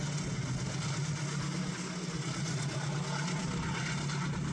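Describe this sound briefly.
Transnet Class 35 diesel-electric locomotives passing close by, their engines running with a loud, steady low drone under a haze of rolling noise.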